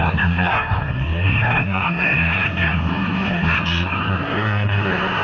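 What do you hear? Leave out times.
Several demolition derby cars' engines running and revving at once, their pitch rising and falling, with voices over them.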